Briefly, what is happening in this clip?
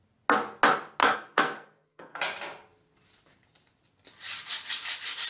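Pine cross-lap joint handled by hand.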